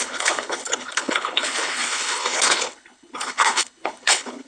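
Cardboard box and clear plastic packaging rustling and scraping as a hard drive enclosure is slid out of its box, then two sharp clicks near the end.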